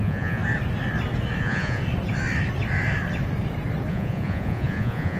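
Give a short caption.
Wild birds calling again and again in short calls, over a steady low rumble of background noise.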